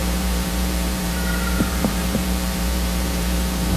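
Steady low hum of a quiet room, with a few faint soft clicks about two seconds in.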